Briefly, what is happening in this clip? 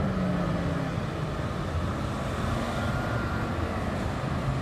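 An ambulance pulls away, its engine running under a steady rush of noise.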